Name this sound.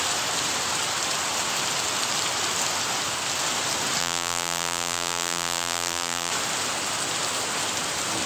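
hiss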